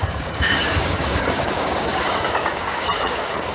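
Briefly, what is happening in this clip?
Amtrak passenger train led by two GE P42 diesel locomotives passing close at speed: engine and wheel rumble with the clickety-clack of the cars over the rail joints.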